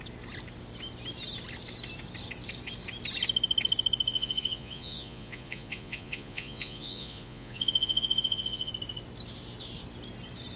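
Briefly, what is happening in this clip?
Wild birds calling.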